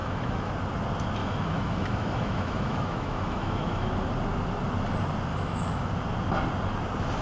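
Steady low rumble of distant city traffic, with two short sharp noises near the end.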